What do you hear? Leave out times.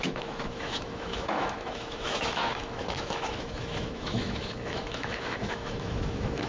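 Kitchen-counter food-prep handling: a spoon clinking and scraping in a metal bowl of filling, the rustle of tofu-skin sheets, and light knocks on bamboo steamer baskets, in scattered clicks.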